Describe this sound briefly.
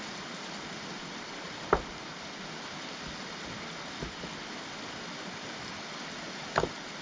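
Steady rushing background noise with a few isolated sharp knocks.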